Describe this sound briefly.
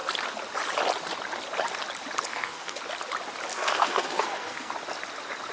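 Small waves lapping and slapping irregularly against a stone harbour wall.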